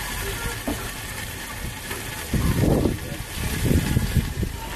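Western rock lobster (crayfish) sizzling on a stainless steel gas barbecue, a steady hiss, with a couple of low rumbling bumps about halfway through.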